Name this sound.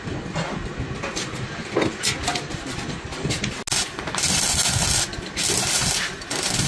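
scraping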